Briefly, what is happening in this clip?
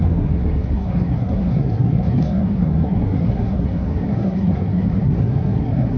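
Isuzu Erga city bus running, heard from inside the cabin: a steady diesel engine and road rumble.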